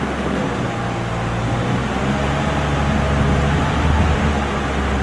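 Engine of an articulating boom lift running steadily, its low hum shifting in pitch a few times.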